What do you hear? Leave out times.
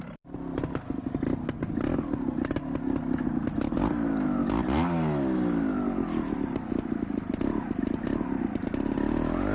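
Trials motorcycle engine revved in short bursts while picking through a rocky section, its pitch rising and falling.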